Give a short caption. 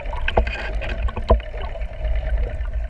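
Water rushing and gurgling over a GoPro camera housing pulled along just under the surface, with a steady hum and scattered sharp clicks and knocks.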